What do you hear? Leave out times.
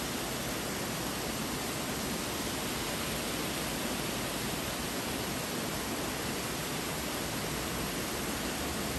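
Water pouring steadily over a river weir: a constant, even rush of white water.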